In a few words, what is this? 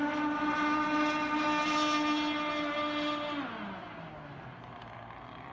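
RC boat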